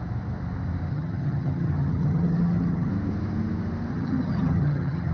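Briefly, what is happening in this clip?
A motor vehicle's engine running as a steady low hum.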